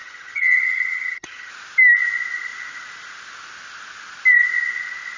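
Calls of a birdlike noctule bat (Nyctalus aviator): three high whistle-like calls, each starting sharply with a quick downward slide, then holding one steady pitch as it fades. The second call is the loudest, and all three sit over a steady hiss.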